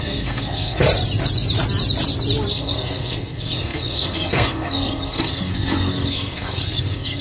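Birds chirping steadily in rapid, high, falling peeps, several a second. Two sharp knocks come about half a second in and near the middle.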